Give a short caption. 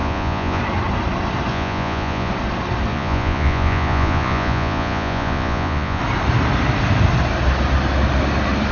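Road traffic close by: a box van and a car driving past.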